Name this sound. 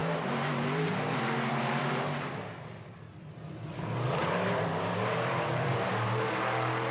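monster truck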